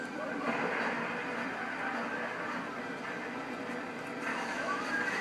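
Small Chihuahua-type dog growling steadily.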